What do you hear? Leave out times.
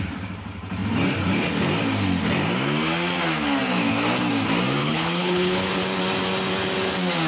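Honda CG125 motorcycle's single-cylinder four-stroke engine being revved repeatedly, its pitch climbing and falling back several times.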